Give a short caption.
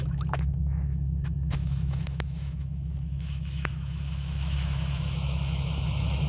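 Steady low engine rumble from an off-road vehicle fording water.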